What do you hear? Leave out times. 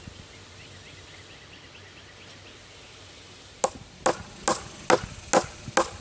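Hammer peening a scythe blade's edge on a small hand-forged scythe anvil.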